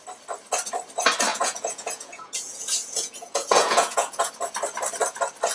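Wire whisk beating a thick egg-yolk sabayon in a stainless steel mixing bowl: quick, repeated clicks and scrapes of the wires against the metal sides.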